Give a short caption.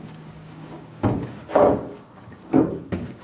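Irregular wooden knocks and thumps on an old wood-strip floor, about seven in all, as of heavy footsteps crossing the boards.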